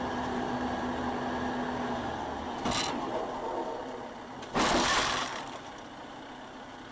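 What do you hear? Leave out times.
Loud, steady drone of a car in motion.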